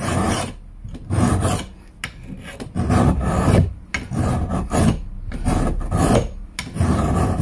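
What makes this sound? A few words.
file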